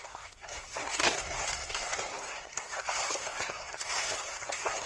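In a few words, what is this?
water splashing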